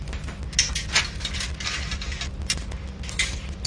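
A few light metallic clicks and taps as aluminum flagpole sections are handled and fitted together at a joint, over a steady low hum.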